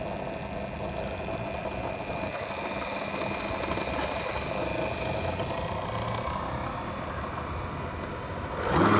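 Small sewing-machine motor on a homemade drill press running steadily, spinning a drill chuck and bit that runs off-centre. About eight and a half seconds in, a short loud clatter.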